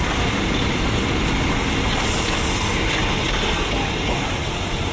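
Japanese-built electric commuter train running past at low speed: a steady low rumble with sharp clicks of the wheels over rail joints several times.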